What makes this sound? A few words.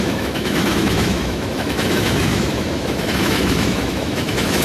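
freight train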